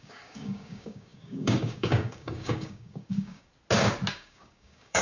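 Knocks and clatter of objects being handled and set down on a wooden sideboard, with a sharp clack about three and a half seconds in.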